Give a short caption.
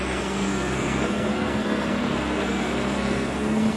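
Wheeled excavator's diesel engine running steadily under hydraulic load as the arm and bucket work.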